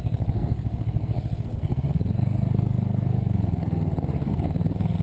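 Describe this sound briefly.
Freshly rebuilt 1978 Yamaha XS400's air-cooled 392 cc parallel-twin engine running under way, heard from the rider's seat.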